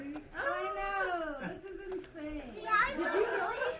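Indistinct talking from several people, with a long high-pitched vocal exclamation about a second in.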